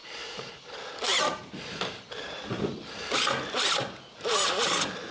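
Cordless drill driving a screw into timber in short bursts, the motor speeding up and slowing with each squeeze of the trigger: one burst about a second in, then four quick bursts near the end.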